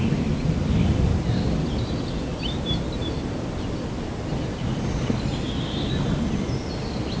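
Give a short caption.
Outdoor background ambience.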